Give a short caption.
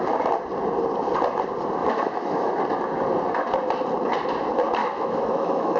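Skateboard wheels rolling over concrete and paving with a steady grinding rumble, broken by sharp clacks of the board popping and landing on flatground tricks. The sound breaks off briefly a few times.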